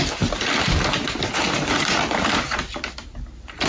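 Tissue paper rustling and crinkling in a cardboard shoe box as a boot is unwrapped and lifted out, a quick irregular crackle of small clicks. A sharper knock comes near the end.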